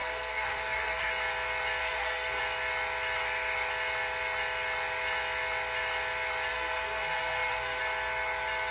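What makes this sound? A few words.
model train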